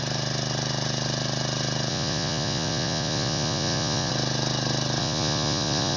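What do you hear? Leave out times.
A 9 hp walk-behind power tiller's engine running steadily, with its rotavator tines churning the soil.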